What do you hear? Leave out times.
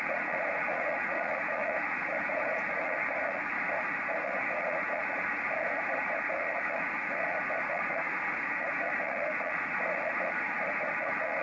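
A 10 GHz amateur radio beacon heard by rain scatter through a single-sideband receiver: a smeared tone in steady receiver hiss. It is keyed on and off in Morse code.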